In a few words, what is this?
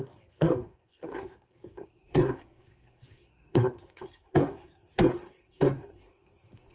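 meat cleaver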